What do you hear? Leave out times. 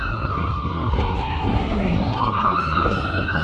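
An emergency vehicle's siren wailing.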